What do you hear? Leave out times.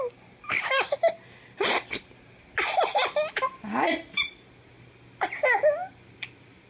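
Infant giggling and laughing in many short bursts, a few of them sliding up and down in pitch.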